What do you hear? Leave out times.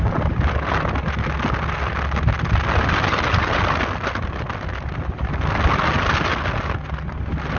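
Powerboat running at high speed, around 70 mph: the engine's steady low drone under a heavy rush of wind and water hiss that swells and eases.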